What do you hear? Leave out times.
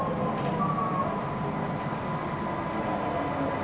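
Type V metro train's electric traction drive whining in several tones that slide slowly down in pitch as the train brakes into a station, over the steady rumble of its running.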